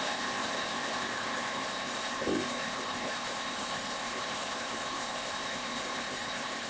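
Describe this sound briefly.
KitchenAid Classic stand mixer running with a steady hum, its beater turning through dry, powdery bath bomb mix.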